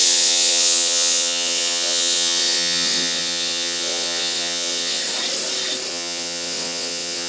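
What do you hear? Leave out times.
Belt grinder running with a steady hum while a machete blade is sharpened against the belt.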